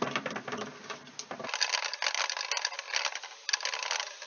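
A screw being driven by hand with a screwdriver through the metal plate of a magnetic cabinet catch into a wooden door: a run of small quick clicks and scrapes that stops a little before the end.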